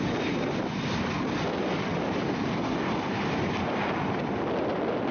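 Boeing 737 jet engines running steadily as the airliner rolls along the runway, heard as a loud, even rush of engine noise.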